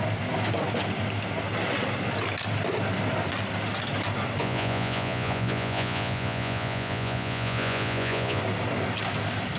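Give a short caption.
An engine running steadily under scattered light metallic clinks and taps.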